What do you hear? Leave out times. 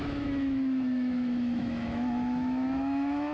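A 600cc race bike's engine at racing speed, heard from on board over wind rush.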